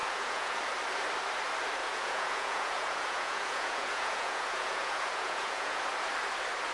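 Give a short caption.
A steady, loud hiss like rushing water or air that holds unchanged, starting and cutting off abruptly.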